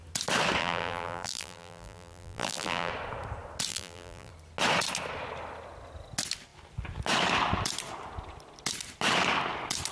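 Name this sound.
rifle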